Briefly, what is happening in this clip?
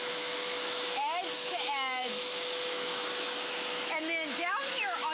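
Hoover Power Scrub Elite carpet cleaner's motor running steadily under a handheld upholstery tool, a constant rushing noise with a steady hum-tone running through it.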